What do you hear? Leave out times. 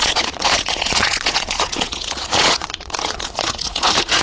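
Foil wrapper of a 2018-19 Upper Deck SP Game Used hockey card pack being crinkled and torn open by hand.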